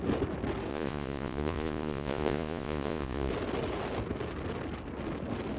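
Steady wind rushing over the microphone with road noise from a vehicle travelling at motorway speed, in irregular gusts.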